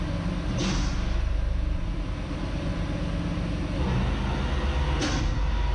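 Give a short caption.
Steady low rumble of the rollback tow truck's engine running to power its winch.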